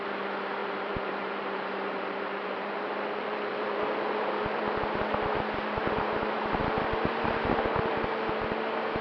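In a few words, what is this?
model airplane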